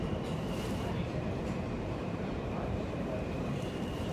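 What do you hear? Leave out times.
Interior of an R160A subway car running in service: a steady rumble of wheels and running gear throughout.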